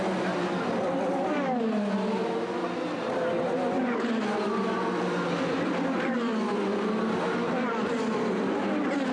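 IndyCars' twin-turbo V6 engines passing close by in a continuous stream, one car after another, each engine note falling in pitch as it goes past: the field running bunched up on a restart.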